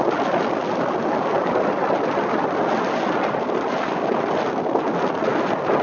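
Steady rush of wind on the microphone of a moving motorbike, mixed with the noise of scooter traffic, with no breaks or distinct events.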